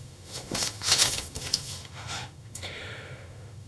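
Clear plastic outer sleeve and cardboard LP jacket crinkling and rustling in the hands as the record is turned over, in a few short bursts, loudest about a second in.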